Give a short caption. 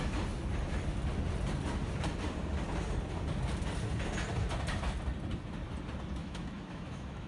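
R46 subway train running past the platform: a heavy rumble with quick repeated clicks of steel wheels over rail joints.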